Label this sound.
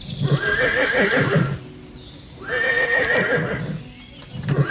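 horse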